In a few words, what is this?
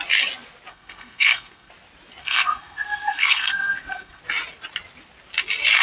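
coconut husk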